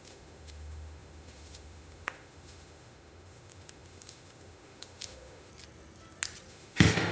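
Pliers and a wire harness being handled at a workbench: a few light clicks, then a short, loud scrape near the end.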